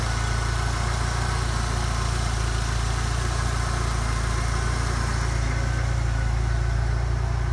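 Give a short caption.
1990 Jeep Wrangler YJ's 2.5-litre four-cylinder engine idling steadily, breathing through a new quiet-flow muffler.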